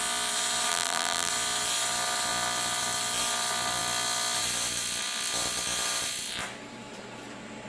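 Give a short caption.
AC TIG welding arc on aluminum.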